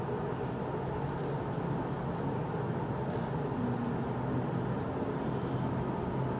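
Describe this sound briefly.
Steady low background hum and rumble.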